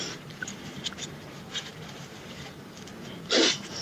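A woman's single short, sharp burst of breath through the nose about three and a half seconds in, after a quiet stretch with only faint small noises.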